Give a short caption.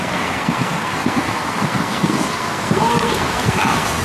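Hoofbeats of an Austrian warmblood horse cantering on sand arena footing: repeated dull thuds in a steady rolling rhythm.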